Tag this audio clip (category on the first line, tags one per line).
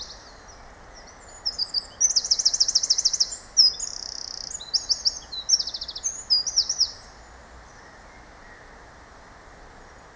Soundscapes > Nature
field-recording
nature
alice-holt-forest
natural-soundscape
meadow
soundscape
phenological-recording
raspberry-pi